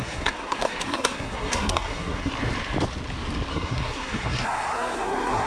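Mountain bike rolling fast down a dirt flow trail: tyre rumble with frequent rattles and knocks from the bike, and wind on the microphone. About four and a half seconds in it settles into a steadier hiss.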